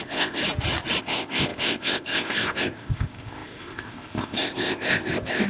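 Rhythmic rasping back-and-forth strokes, about four a second. They pause for about a second and a half midway, then resume.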